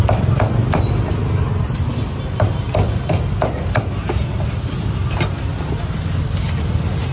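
Cleaver chopping roast meat on a chopping block: sharp single strikes, a run of five at about three a second in the middle, then fewer and fainter chops, over a steady low rumble of street noise.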